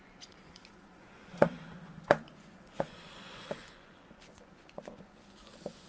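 Light clicks and rustles of a wiring loom's stripped wire ends being handled and twisted together by hand, in irregular small ticks, the sharpest about one and a half seconds in and again soon after.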